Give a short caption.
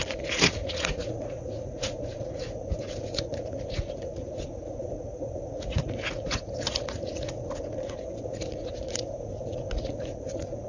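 Thin plastic piping bag filled with clear glitter slime crinkling and tearing as it is pulled open by hand.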